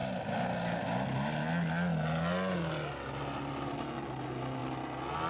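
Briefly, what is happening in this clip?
Engine and propeller of a 108-inch 3DHS Extra 330LT giant-scale aerobatic model plane, its pitch wavering with the throttle.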